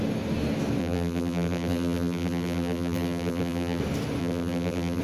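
Ahmedabad–Mumbai Duronto Express coaches rolling past along the platform, a steady running noise of wheels on rail with a steady low hum throughout.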